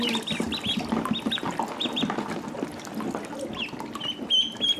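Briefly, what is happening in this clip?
A group of ducklings peeping, many short high calls overlapping throughout.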